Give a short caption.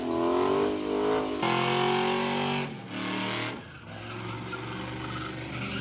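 Dodge Challenger doing donuts: the engine revs up and down over and over while the rear tyres squeal and skid on the asphalt.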